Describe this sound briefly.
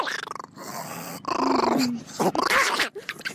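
Small long-haired dog growling on and off while being held and hugged.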